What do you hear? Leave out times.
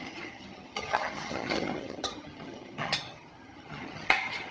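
A spatula stirring and scraping in a stone-coated frying pan of chicken and potatoes.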